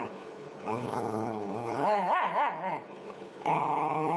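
Shiba Inu growling and snarling at the hand brushing it, in several bouts with short breaks: a growl that wavers up and down in pitch, with a lower, flatter stretch partway through.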